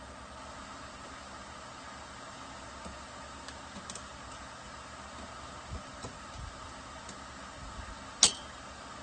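Small clicks and taps of metal tools and chainsaw parts being handled on a workbench over a steady background hum, with one sharp metallic click about eight seconds in.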